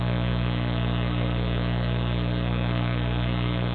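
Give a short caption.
Steady electrical hum with many even overtones and no change in level or pitch.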